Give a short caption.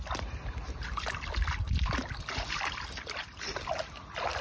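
Vizsla puppy wading in shallow water and lapping it up as it drinks, making small irregular splashes and sloshes.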